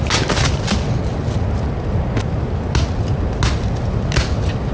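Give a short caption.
A large bushcraft knife chopping and splitting small wood against a log chopping block: sharp wooden knocks, first a quick flurry of about eight.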